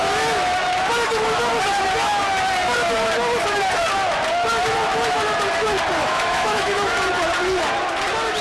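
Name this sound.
commentator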